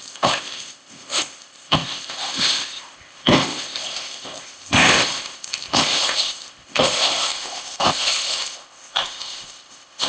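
About ten sharp knocks or cracks at uneven intervals, roughly one a second, each trailing off in a short hiss. The loudest comes about halfway through.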